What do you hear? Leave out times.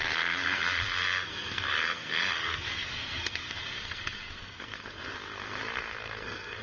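Suzuki RM250 two-stroke motocross engine heard from on board, revving up and dropping back again and again as the bike accelerates, shifts and slows for the turns.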